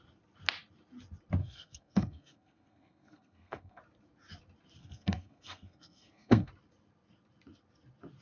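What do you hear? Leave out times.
Kitchen handling sounds of a wooden rolling pin and hands working a sheet of puff pastry on a plastic cutting board.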